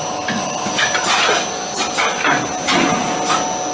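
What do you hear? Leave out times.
Extrusion blow molding machine for plastic toy balls running, with a steady machine hum and irregular sharp clacks and knocks as its pneumatic mold clamps work.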